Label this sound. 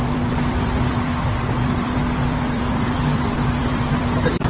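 machinery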